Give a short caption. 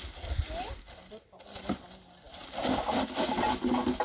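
Plastic sacks rustling and crinkling as rubbish and plastic bottles are picked up and pushed into them.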